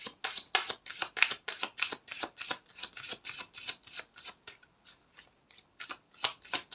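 Tarot deck shuffled by hand: a quiet, quick run of soft card clicks, about four a second, with a lull in the middle before the shuffling picks up again.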